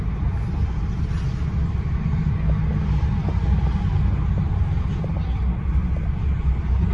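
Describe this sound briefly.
A car creeping slowly, its engine and tyres giving a steady low rumble heard from inside the cabin.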